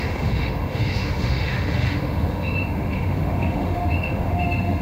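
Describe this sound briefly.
A steady low rumble of outdoor background noise.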